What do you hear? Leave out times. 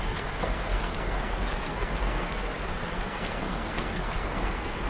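Steady heavy rain: an even hiss of falling rain, with scattered single drops ticking throughout.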